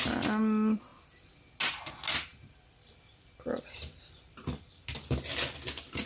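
Metal costume jewelry (bangles and bracelets) clinking and clattering against each other and the tabletop as pieces are picked up and set down, in scattered short clicks with a busier patch of clatter near the end.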